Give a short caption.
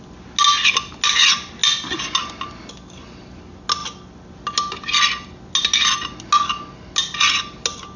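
Metal spoon scraping and clinking against the inside of a blender jar, scooping out the last of the blended flan batter.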